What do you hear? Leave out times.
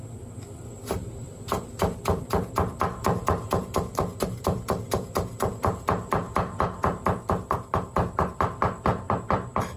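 Chinese cleaver chopping peeled ginger on a wooden cutting board. A few single knocks come first.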